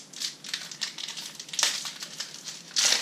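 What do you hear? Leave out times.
Foil wrapper of a Panini trading-card booster pack crinkling and tearing as it is opened.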